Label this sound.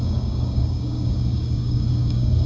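click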